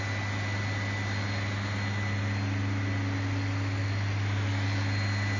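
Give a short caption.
Fire engine's engine idling steadily: a deep, even hum with a faint steady high whine over it.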